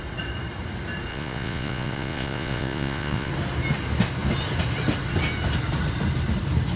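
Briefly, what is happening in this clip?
MBTA commuter rail train's passenger coaches rolling past close by, wheels clicking over the rail joints.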